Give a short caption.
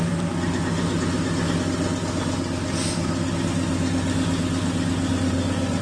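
Dodge 318 V8 idling steadily, heard up close around the truck.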